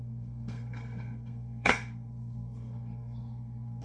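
Plastic Blu-ray case being snapped open: one sharp click just before two seconds in, over a low steady hum.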